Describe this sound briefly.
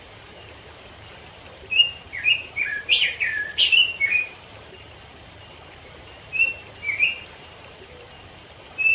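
Red-billed leiothrix (Pekin robin) singing.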